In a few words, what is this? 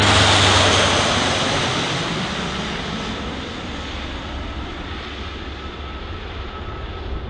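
turboprop aircraft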